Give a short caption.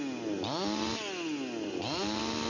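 Ported 50cc two-stroke chainsaw running at high revs.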